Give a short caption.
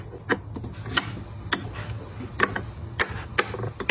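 Lipstick tubes being set down into the compartments of a clear acrylic lipstick organizer: an uneven run of sharp clicks and taps of the cases against the acrylic.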